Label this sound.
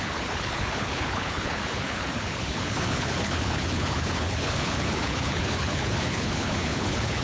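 waterfall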